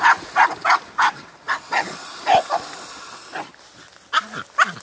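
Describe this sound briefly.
A dog barking repeatedly in two quick runs of short, sharp barks, with a short pause between them, at swans on the water.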